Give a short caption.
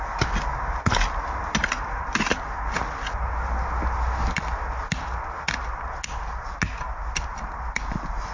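A small folding shovel/pick chopping and scraping into soft forest-floor soil and roots.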